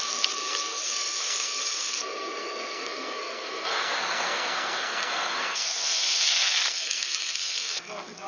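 Trout and butter sizzling in hot oil in a frying pan. The sizzle comes in several short edited stretches that start and stop abruptly at different loudness, with a faint steady high tone under the first half.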